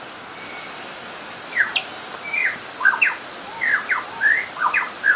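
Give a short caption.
Superb lyrebird singing through a laptop's speakers: a few faint high notes.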